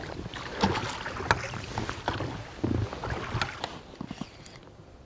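Handling noises in an inflatable boat: an irregular run of clicks, knocks and rustling as a caught perch and fishing gear are handled, dying away about four seconds in.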